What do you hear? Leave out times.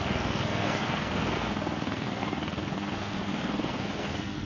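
U.S. Marine Corps attack helicopters passing overhead in formation: a steady drone of rotors and turbine engines, changing in character at edit cuts. In the last part a nearer AH-1Z Viper's rotor beats in a steady low pulse.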